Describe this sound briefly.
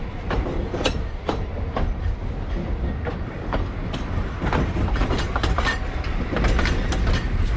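Narrow-gauge steam train in motion: a steady low rumble with frequent irregular knocks and rattles from the wheels and carriages running over the track.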